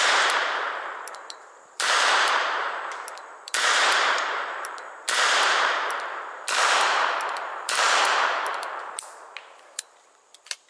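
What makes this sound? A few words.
revolver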